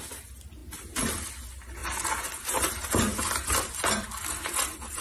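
A cat pawing and biting at a toilet paper roll: faint paper rustling with a few sharp light taps, spaced roughly a second apart in the second half.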